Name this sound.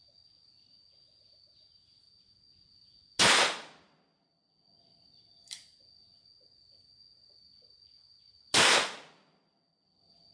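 revolver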